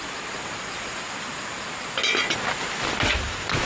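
Dishes clinking briefly about two seconds in, with a ringing tone, followed by two louder sharp knocks about a second later.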